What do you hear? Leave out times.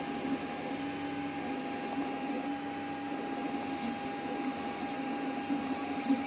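Creality CR-X dual-extruder 3D printer printing: its motors whir in shifting pitches as the print head moves, over a steady high tone.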